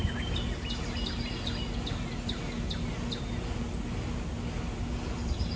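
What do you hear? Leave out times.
Wild birds chirping.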